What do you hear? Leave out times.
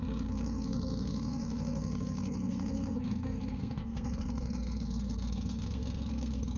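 LS-swapped twin-turbo V8 in a BMW E36 running steadily at low, even revs, a loud, constant engine note with little change in pitch.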